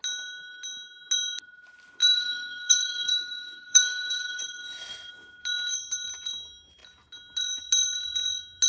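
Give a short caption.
A metal bell on a cow's collar clanking irregularly as the cow moves its head, each strike ringing and fading away. The bell falls silent briefly a couple of times.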